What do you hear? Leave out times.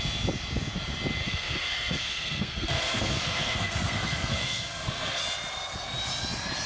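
Boeing 727-200 freighter's three JT8D turbofans spooling up to takeoff power.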